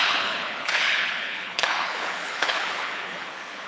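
Ice hockey play: skate blades scraping the ice in two hissing bursts, one at the start and one about a second in. Then come two sharp clacks of stick and puck, less than a second apart.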